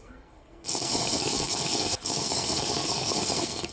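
Liquor gurgling out of a large glass bottle as it is tipped up and chugged. It runs as a steady, rushing gurgle from about a second in, with one brief break about two seconds in.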